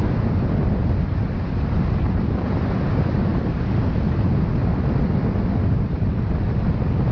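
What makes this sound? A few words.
wind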